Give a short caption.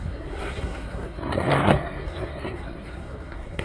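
Wind buffeting the microphone and water rushing past a small sailboat's hull in choppy seas.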